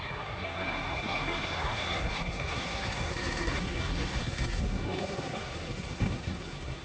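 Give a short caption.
Case IH Magnum 380CVT tractor running under load, pulling a John Deere 2510H anhydrous ammonia applicator bar through the soil: a steady engine drone with the rattle of the applicator.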